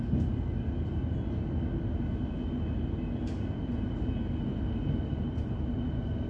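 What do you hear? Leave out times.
Melbourne Metro electric suburban train running with a steady rumble, heard from inside the carriage.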